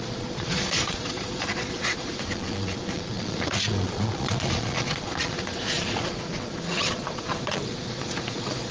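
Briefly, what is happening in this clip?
HP Envy x360 laptop display assembly being pried and taken apart by hand: scattered sharp clicks and scraping rubs of the housing and panel, with a faint steady electrical hum underneath.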